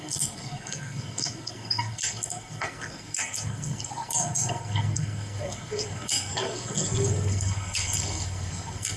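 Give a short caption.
Mouth sounds of eating close to the microphone.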